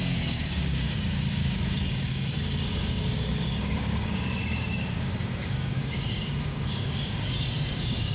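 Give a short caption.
City traffic heard from inside a moving car: the car's engine runs steadily.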